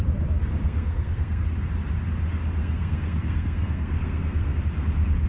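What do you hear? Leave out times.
Steady low rumble of a ferry's engines while the boat pushes through broken river ice, with wind buffeting the microphone.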